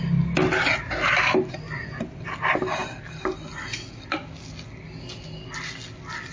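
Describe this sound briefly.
Spatula stirring and scraping in a nonstick frying pan as almond powder is mixed into roasted vermicelli, with irregular clinks and knocks against the pan.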